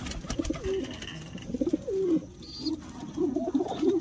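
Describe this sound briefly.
Domestic pigeons cooing in their loft: many short, wavering coos overlapping one after another.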